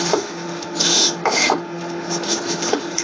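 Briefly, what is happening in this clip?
Metal spoon scraping and clinking against a mixing bowl while working cake batter, with several separate sharp clinks, over a steady low hum.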